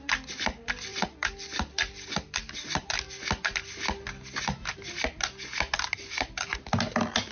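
Pokémon trading cards being flipped through in the hand, each card slid from the front to the back of the stack: a quick, uneven run of crisp card snaps and slaps, several a second, stopping shortly before the end.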